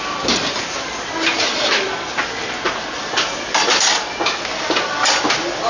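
Irregular clinks and knocks of kitchen utensils and dishes, about half a dozen, with a quick cluster near the middle.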